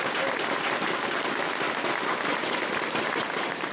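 Audience applauding: many hands clapping in a dense patter that eases off slightly near the end.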